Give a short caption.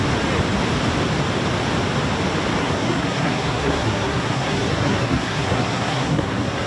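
A debris flow of mud and rocks rushing down a stream channel.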